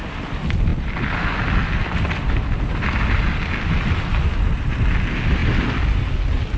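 Wind buffeting the microphone of a mountain bike's action camera while riding downhill, a loud rumble throughout, with the hiss of tyres rolling over a dusty dirt trail that swells in stretches of a second or two.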